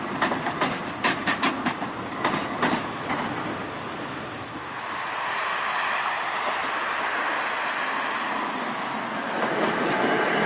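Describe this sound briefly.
A Škoda ForCity low-floor tram passing close.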